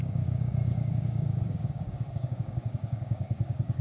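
ATV engine running as the quad approaches, then dropping to a rapid, even putter about one and a half seconds in as the throttle is eased off and it rolls in slowly.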